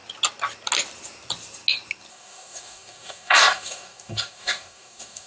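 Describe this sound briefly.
Playing cards clicking and tapping on a glass tabletop as a house of cards falls and the loose cards are gathered up: a scatter of light clicks.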